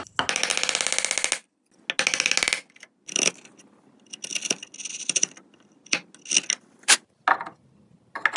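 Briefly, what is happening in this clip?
Woodworking hand-tool sounds: a chisel paring and tapping in a wooden tray, and metal router collets clicking into their holes, with sharp clicks and knocks throughout.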